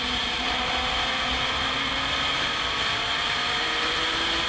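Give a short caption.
Race car engine heard onboard an open-cockpit sports racer at speed.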